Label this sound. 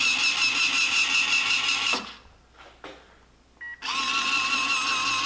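door motor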